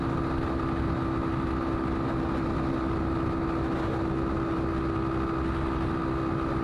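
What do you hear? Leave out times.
Lexmoto ZSX-F 125's single-cylinder 125cc engine running steadily at cruising speed, heard from the rider's position over a rush of wind and road noise.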